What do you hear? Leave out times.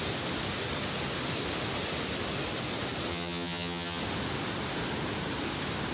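Fast mountain river rushing through whitewater rapids: a loud, steady roar.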